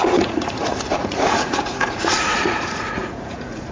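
A hand rummaging in a cardboard box packed with paper and plastic wrapping: a few soft knocks at the start, then rustling and crinkling through the middle, getting quieter near the end.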